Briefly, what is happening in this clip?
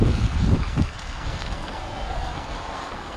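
Bicycle rolling along a wet path in the rain: a steady hiss of tyres on the wet surface and falling rain.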